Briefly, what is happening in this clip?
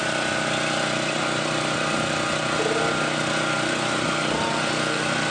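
An engine running steadily on a concrete pour site.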